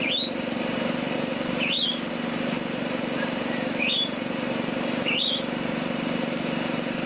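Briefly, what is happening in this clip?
A Boeing 737-300 on final approach.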